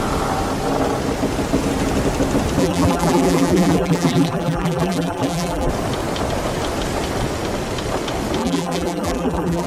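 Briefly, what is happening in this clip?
Layered pirate-ship sea ambience: a steady rushing wash of sea and weather noise.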